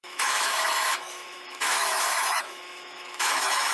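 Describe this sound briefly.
Drill press running with a twist bit cutting through the steel tang of a kukri made from a farrier's rasp, drilling the handle pin and lanyard holes.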